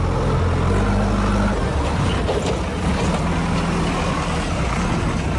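Diesel engine of a JCB backhoe loader running steadily, a deep rumble that shifts slightly in pitch.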